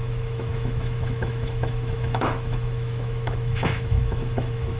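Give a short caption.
Small screwdriver working out the tiny screws of an iPhone 4S's metal connector shield plate: scattered light metallic ticks and clicks.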